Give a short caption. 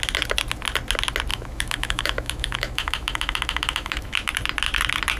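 Fast, steady typing on lubed custom mechanical keyboards, in three takes. First a Fuji75 with a polycarbonate top and plate and EQUALZ Banana Split switches.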